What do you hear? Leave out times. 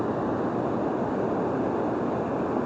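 Steady rush of water spilling over a dam into the tailwaters.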